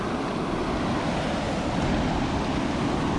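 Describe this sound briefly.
Ocean surf washing in over the shallows at the water's edge, a steady rushing wash.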